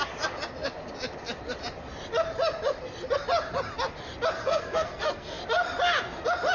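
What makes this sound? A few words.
laughter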